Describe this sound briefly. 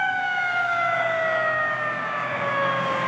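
Fire engine sirens wailing, pitch rising and falling in long sweeps and winding down slowly between rises.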